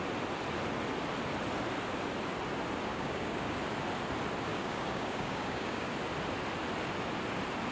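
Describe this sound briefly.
Whitewater rapids rushing: a steady, loud rush of churning river water with no breaks.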